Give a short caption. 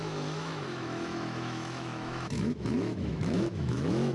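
Mega truck engines revving hard again and again.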